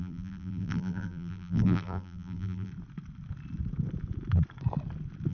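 Muffled underwater noise picked up through a camera's waterproof housing: a steady low rumble of water movement, with a louder rush about one and a half seconds in and a short low thump near the end.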